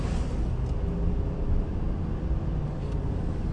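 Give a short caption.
Steady road and engine rumble inside a Chevrolet pickup's cab at road speed.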